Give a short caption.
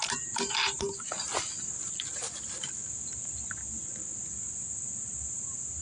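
Steady high-pitched chirring of crickets.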